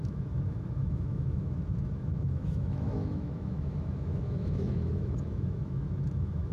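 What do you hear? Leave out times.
Steady low road and engine rumble inside a moving car's cabin.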